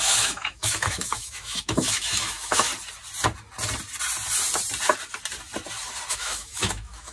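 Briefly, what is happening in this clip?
Paper rustling and scraping as a concertina sketchbook is handled and unfolded across a tabletop, mixed with light clicks and knocks as a wooden stamp box is picked up and moved.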